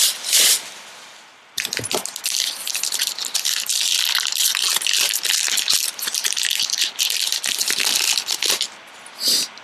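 A trading card pack's wrapper being torn open and crinkled in the hands: a couple of short crackles, a brief pause, then several seconds of dense crackling that stops shortly before the end.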